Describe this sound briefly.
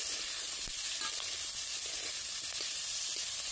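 Onion and green capsicum pieces sizzling as they hit hot oil and spice paste in a metal kadai, with a metal spatula scraping and stirring them.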